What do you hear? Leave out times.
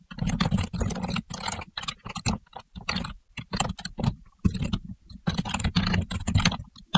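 Typing on a computer keyboard: quick runs of keystrokes with a few short pauses between them.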